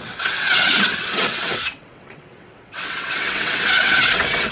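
Cordless drill boring two holes through a plastic tote lid, two runs of the spinning bit cutting through the plastic, each lasting under two seconds, with a short pause between.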